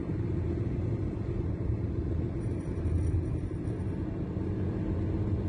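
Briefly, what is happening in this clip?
Steady low rumble of a car moving at road speed, heard from inside the cabin: tyre and engine noise.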